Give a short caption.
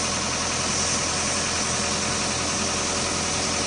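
Tracked excavator's diesel engine running steadily while its hydraulic grapple is worked.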